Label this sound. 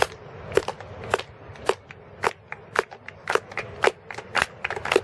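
clapping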